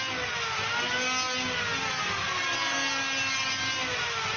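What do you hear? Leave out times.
Electric wood planer running loudly.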